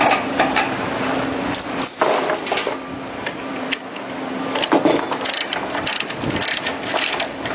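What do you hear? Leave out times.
Ratchet chain binder being cranked, its pawl clicking in quick runs with chain links rattling as the chain is drawn tight to secure the load.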